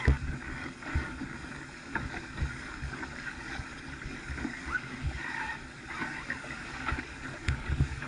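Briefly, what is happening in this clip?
Water rushing and splashing along the hull of a Farr 280 racing sailboat heeled under sail, with wind buffeting the microphone in uneven gusts. A few sharp knocks are heard.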